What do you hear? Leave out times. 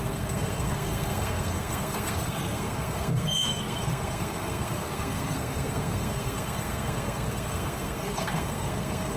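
Samosas deep-frying in a large kadai of hot oil, a steady sizzling and bubbling.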